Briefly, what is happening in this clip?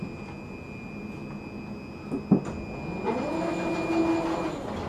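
Tram standing at a stop while its doors close.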